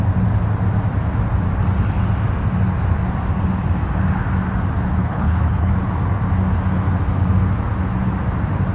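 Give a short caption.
A steady low mechanical hum with a faint, fast, even ticking high above it.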